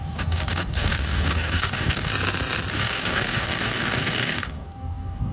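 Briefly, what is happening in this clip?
Electric arc welding on steel plate.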